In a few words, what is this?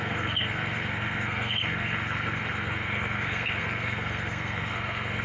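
animal chirps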